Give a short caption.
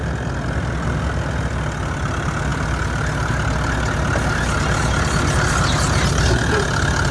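Toyota Land Cruiser VDJ79's 4.5-litre V8 turbo-diesel running at low revs as it crawls slowly off-road, a steady low rumble that grows gradually louder as the truck draws closer.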